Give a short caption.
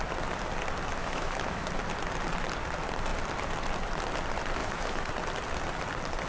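Heavy rain falling steadily: a dense hiss of countless drops striking hard surfaces, with many small sharp ticks.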